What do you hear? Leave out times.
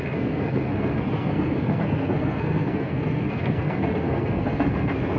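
Passenger train of the 16dn Karachi Express running at speed, heard from an open carriage doorway: a loud, steady rumble of wheels on rails with clickety-clack over the rail joints.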